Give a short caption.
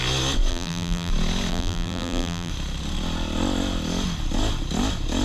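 Enduro dirt bike engine revving up and down over and over as it is ridden, its pitch rising and falling with the throttle.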